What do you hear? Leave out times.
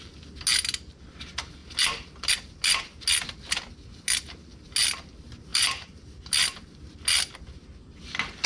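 Socket ratchet clicking as a terminal nut on a new starter's solenoid is run down.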